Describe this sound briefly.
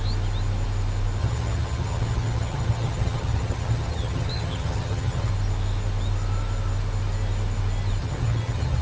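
Birds calling in the open.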